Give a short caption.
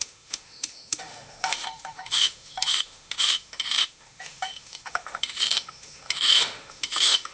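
Stone pestle crushing and grinding shallots on a flat stone grinding slab.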